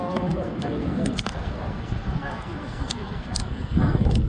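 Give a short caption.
Indistinct chatter of several people over a steady low rumble, with frequent sharp pops and clicks from a small driftwood campfire crackling.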